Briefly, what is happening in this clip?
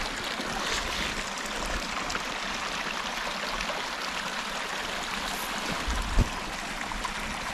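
Small mountain creek running over rocks: a steady rush of flowing water, with a few thumps.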